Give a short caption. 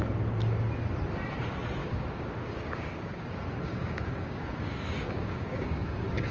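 Outdoor residential street ambience: low rumbling wind noise on a phone microphone over faint distant traffic.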